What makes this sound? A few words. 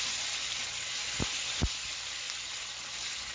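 frying food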